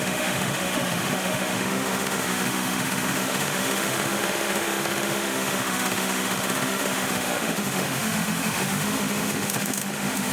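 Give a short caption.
Evinrude 35 hp two-stroke outboard, cowling off, running steadily in a test tank.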